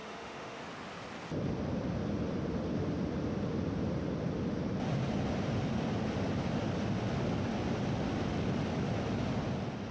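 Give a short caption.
Steady rush of river water running over rocks and rapids, its loudness jumping at several points.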